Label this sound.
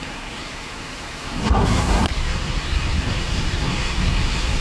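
whispering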